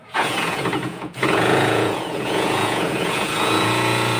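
Electric drill with a hole saw boring the latch hole into the edge of a wooden door. A short first burst, then the drill runs steadily under load for about three seconds as the saw cuts into the wood.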